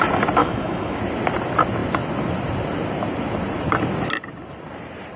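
Hamburger patty sizzling in a Jetboil fry pan over a low gas flame: a steady hiss with scattered small pops. About four seconds in there is a sharp click, after which the sizzle is quieter.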